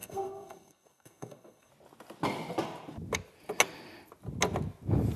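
Scattered light clicks and knocks of metal parts being handled as a snowmobile drive shaft and its bearing are fitted into the chaincase, with a duller thump about four and a half seconds in.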